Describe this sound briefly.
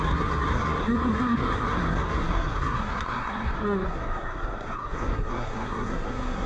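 Go-kart engine running at racing speed from an onboard camera, its pitch rising and falling gently, with heavy wind buffeting on the microphone.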